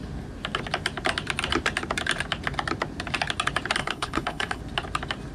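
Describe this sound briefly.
Typing on a mechanical keyboard with lubed Gateron Black Ink linear switches in a KBDFans acrylic 5-degree case, with a PC plate and Hydro DSA keycaps.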